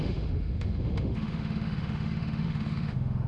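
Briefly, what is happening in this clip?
Small outboard motor running as the skiff gets under way, with wind and water noise.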